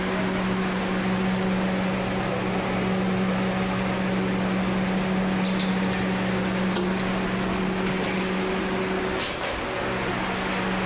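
Steady electric motor hum with rushing air from a large fan. A few light clicks fall in the second half, and the hum drops out briefly about nine and a half seconds in.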